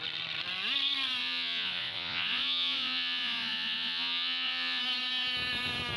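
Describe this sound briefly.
Modified 30cc Zenoah two-stroke petrol engine with a tuned pipe, driving an RC rigger boat at speed. Its high-pitched note drops and climbs back several times as the throttle is eased off and opened up again.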